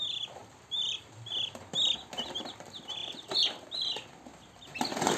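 A brood of one-week-old Kuntara 4 chicks peeping: many short, high, falling peeps in quick succession. A short burst of rustling near the end.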